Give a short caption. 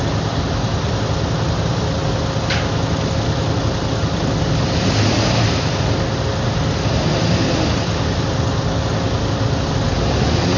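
Steady low rumble of a vehicle engine running.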